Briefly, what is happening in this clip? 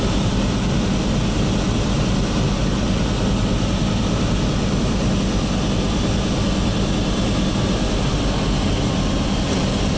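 Single-engine propeller airplane's engine and propeller droning steadily, heard from inside the cockpit with a constant rush of air noise.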